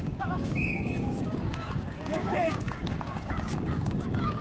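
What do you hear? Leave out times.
Outdoor netball match sounds: players' shoes on the hard court and the voices of players and spectators calling out.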